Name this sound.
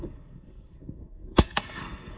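rifle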